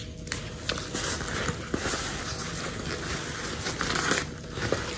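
Rustling and crinkling of a polyester backpack being handled, with a few faint ticks and short scuffs of fabric.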